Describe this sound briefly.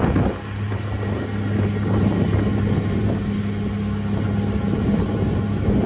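Ferry's engines running with a steady low hum, under wind rushing over the microphone.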